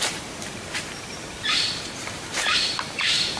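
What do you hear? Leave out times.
Rustling and crackling in dry leaf litter and undergrowth.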